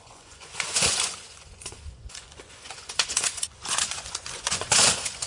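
Dry dead beech branches snapping and crunching as they are broken by hand and stamped underfoot for firewood: irregular sharp cracks and brushy crunches, busiest in the second half.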